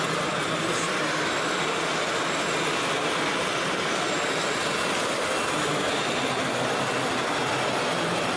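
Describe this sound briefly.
Steady din of radio-controlled model construction vehicles running, mixed with indistinct voices.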